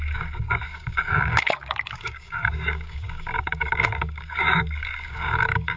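Wind buffeting the microphone of a camera mounted on a windsurf rig, a heavy low rumble that rises and falls, with water splashing and sloshing right beside it.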